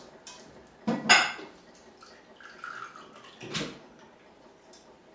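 A drink poured from a stainless saucepan through a small strainer into ceramic cups: a loud clink of metal on crockery about a second in, then trickling and dripping, and another knock about three and a half seconds in.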